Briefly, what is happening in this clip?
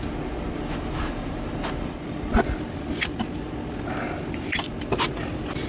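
Scattered light clicks and taps of thin carbon fiber rods and small balsa pieces being handled on a workbench.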